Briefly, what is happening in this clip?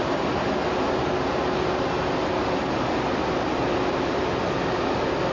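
Hurco BMC-30/SS CNC vertical machining center running under power: a steady, even rushing noise with a faint steady tone through it.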